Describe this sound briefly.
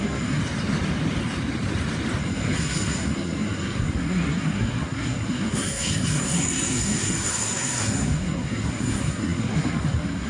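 Pacific National container freight train rolling past at close range, a steady low rumble of wagons on the rails.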